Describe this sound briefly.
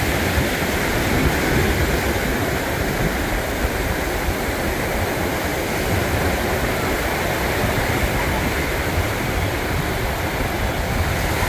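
Ocean surf breaking and washing up a sandy beach, a steady rush of waves, with wind rumbling on the microphone.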